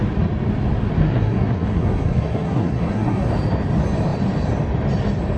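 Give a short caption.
Freight train tank cars and covered hoppers rolling steadily past at close range: a continuous rumble and clatter of steel wheels on the rails, with a faint high wheel squeal now and then.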